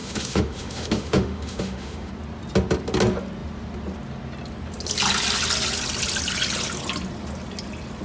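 Water running from a kitchen tap into the sink for about two seconds, starting about five seconds in and shutting off abruptly. Before it come a few sharp knocks and clicks of kitchen work, over a low steady hum.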